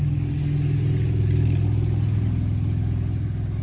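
An engine running with a steady low hum, dropping off a little toward the end.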